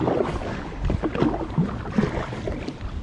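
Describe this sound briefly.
Kayak being paddled against the river current toward the bank: irregular paddle splashes and water sloshing at the hull, with wind buffeting the microphone.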